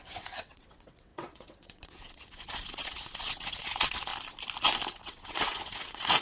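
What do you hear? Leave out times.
Baseball-card hanger box being opened: scattered clicks and taps of cardboard.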